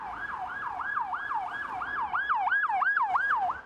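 Emergency vehicle siren in a fast yelp, each sweep rising sharply and falling back, about three times a second, a little louder from about halfway through.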